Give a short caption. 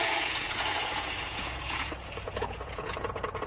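Dry poultry feed poured from a plastic bucket into a hanging feeder.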